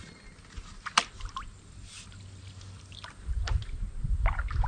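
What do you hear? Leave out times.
Canoe on a stream: faint water sounds and a few sharp knocks and ticks of paddling and gear against the hull.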